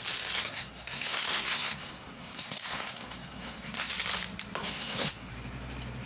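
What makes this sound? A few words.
bubble wrap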